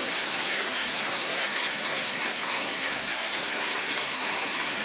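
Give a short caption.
Cars of a mixed freight train rolling past at close range: steady noise of steel wheels on rail with constant clickety-clack as the wheels cross rail joints.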